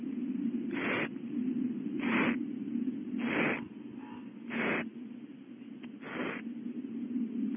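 Barn owl owlet giving its hissing begging call, the rasping 'snore' nestlings use to ask for food. Six short hisses come about once every second and a quarter over a steady low hum.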